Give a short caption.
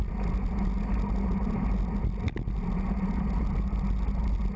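Loud, steady wind rumble over a handlebar-mounted action camera's microphone on a road bike moving at race speed, with road vibration underneath.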